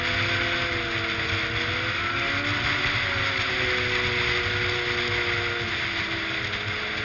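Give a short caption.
Snowmobile engine running at speed, its pitch rising and falling as the throttle changes, with wind rushing over the helmet-mounted microphone.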